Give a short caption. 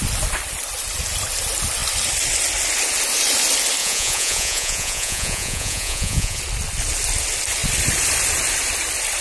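Small waves lapping and trickling over stones in the shallow water of a rocky seashore, a steady wash that swells now and then. Irregular low rumbles run under it.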